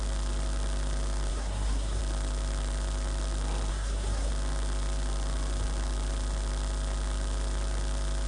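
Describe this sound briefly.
Steady low electrical mains hum with a faint hiss over it, unchanging throughout.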